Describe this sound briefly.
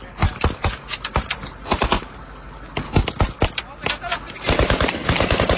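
Gunfire from carbines and a Humvee's turret-mounted machine gun. Spaced single shots come first.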